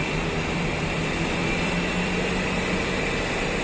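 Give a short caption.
Diesel engine of a Mercedes-Benz coach running steadily as the bus manoeuvres and drives away.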